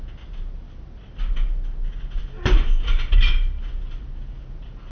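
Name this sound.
heavy bag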